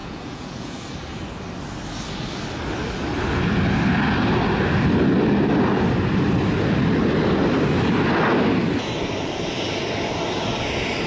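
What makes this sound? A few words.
jet engine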